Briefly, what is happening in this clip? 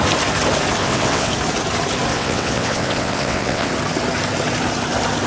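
Heavy stream of water gushing from a pipe into a concrete tank: a steady, continuous rush with a steady hum underneath.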